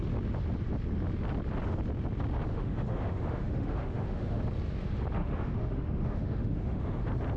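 Wind buffeting an action camera's microphone, a loud, steady rumble with rapid flutter.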